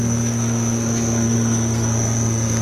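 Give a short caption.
Insects trilling steadily at a high pitch, with a low droning hum beneath them whose pitch slowly falls over the course of about half a minute.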